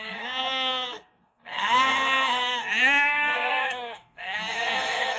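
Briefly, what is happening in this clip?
A flock of sheep bleating: several overlapping calls, each rising and falling in pitch, come in four stretches separated by short pauses.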